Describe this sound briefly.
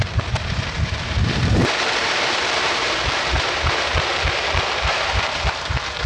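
Fireworks played backwards: scattered reversed cracks and bangs.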